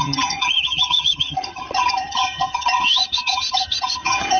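Bells on a small group of calves clanking irregularly as the animals walk along a path, with soft hoof steps.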